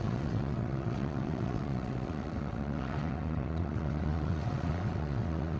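Steady engine drone and road rumble heard from inside a moving car's cabin.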